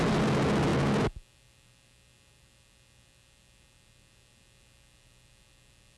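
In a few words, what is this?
powerboat engine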